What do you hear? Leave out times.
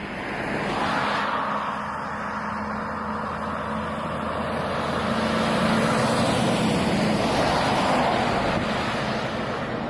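Heavy lorry and its multi-axle low-loader trailer passing on the road.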